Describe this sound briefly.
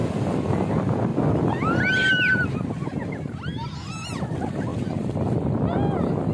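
Small waves washing on the shore and feet splashing through shallow water, with wind on the microphone.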